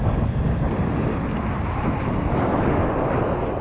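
Wind buffeting the microphone of a kiteboarder's camera, with the rush of the kiteboard skimming over the water, a steady rushing noise.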